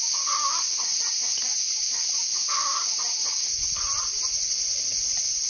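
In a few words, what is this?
chicken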